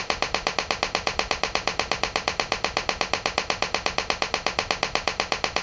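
Homemade TEA nitrogen laser firing repeatedly, its electrical discharges snapping at an even rate of about ten a second as it pumps a dye laser.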